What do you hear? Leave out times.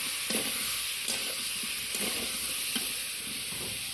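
Cauliflower and fried potato pieces sizzling in hot oil in a karahi while a metal spatula scrapes and stirs them against the pan.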